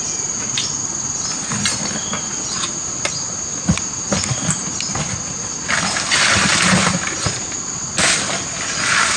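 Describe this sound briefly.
A steady, high insect drone, with scattered sharp knocks and clatter of flat stones and wooden poles being set in place, and a couple of stretches of rustling in dry leaves.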